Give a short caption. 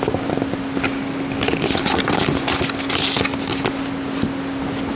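Crinkling and rustling of a blind-bag wrapper and a paper checklist leaflet being handled. The crackles come in scattered clicks.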